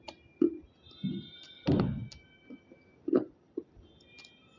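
A person biting and chewing a water-soaked chalky stone close to the microphone: about six soft, damp bites and chews, the loudest and longest about two seconds in. The soaking has left the stone soft, so the bites are dull rather than sharp crunches.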